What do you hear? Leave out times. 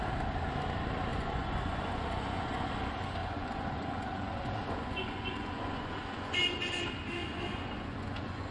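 City street traffic heard from a moving bicycle, a steady low rumble of road noise.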